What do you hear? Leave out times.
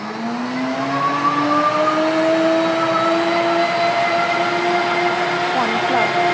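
Countertop blender motor spinning up.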